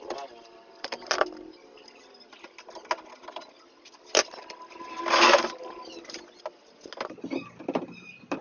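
Scattered clicks, taps and knocks of plastic washing-machine cabinet panels being worked on with a screwdriver and by hand, with one louder rough scraping rustle about five and a half seconds in.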